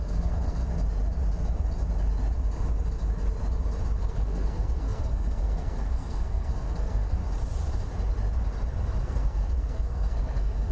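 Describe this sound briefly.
Diesel freight locomotives rolling slowly past: a steady low engine rumble from the high-hood road switchers and the GE ES44AC, with wheels running on the rails.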